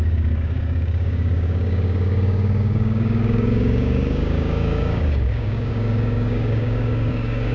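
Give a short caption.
Yamaha XT1200Z Super Ténéré's parallel-twin engine running under way.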